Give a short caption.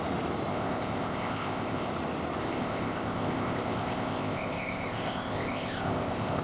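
Steam launch passing close by.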